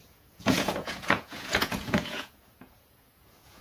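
Loose saw chain clinking and rattling as it is handled against the chainsaw bar: a quick run of small metal clicks lasting about two seconds, one more click, then quiet.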